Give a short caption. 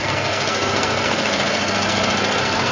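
Brother overlocker (serger) stitching a fine rolled-hem edge on a test strip of fabric.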